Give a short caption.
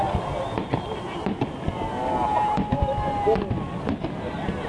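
Fireworks display.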